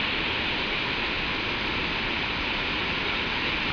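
Victoria Falls on the Zambezi: white water rushing with a loud, steady, even noise.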